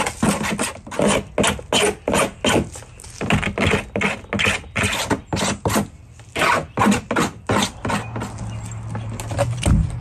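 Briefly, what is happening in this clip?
A series of short, quick scraping strokes as burrs are cleaned off the cut edges of a plastic bin.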